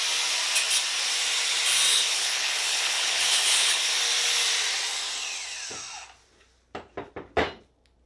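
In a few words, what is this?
angle grinder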